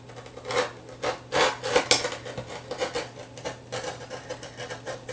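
Rotary cutter cutting through fabric in a run of short scraping strokes, with a sharp click near the end.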